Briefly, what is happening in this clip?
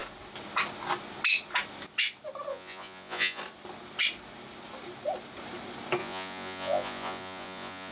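People eating ramen from a pot.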